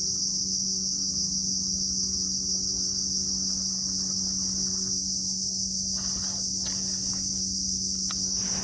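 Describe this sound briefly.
A steady, high-pitched chorus of insects buzzing in the mangroves, over a faint low hum.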